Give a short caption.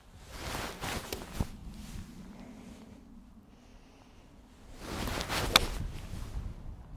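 Golf iron striking the ball on a tee shot.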